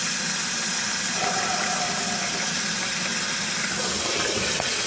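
Kitchen tap running steadily, a continuous hiss of water, with a single sharp click near the end.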